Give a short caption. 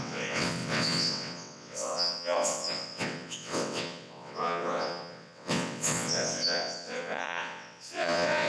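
A basketball bouncing and being dribbled on a wooden gym floor, with sharp thuds throughout and brief high squeaks of sneakers on the hardwood. Players' voices call out at several points.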